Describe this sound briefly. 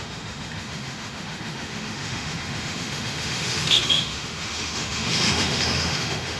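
Diesel-electric locomotive pulling a passenger train out of a station, its engine running low and steady and growing louder as it comes closer.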